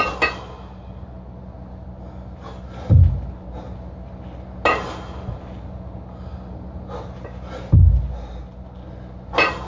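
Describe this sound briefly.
Double kettlebell lifting.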